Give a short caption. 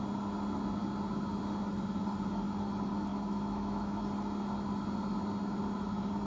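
Steady machine hum with one strong low tone.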